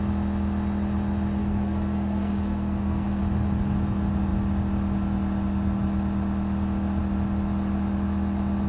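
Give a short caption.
Triumph Tiger 900 Rally Pro's three-cylinder engine through its stock exhaust, heard onboard while cruising at a steady, even pace. An annoying buzzing comes from the rattling licence plate.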